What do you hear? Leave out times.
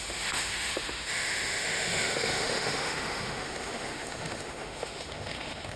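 Beef and chopped vegetables sizzling in a hot metal pan.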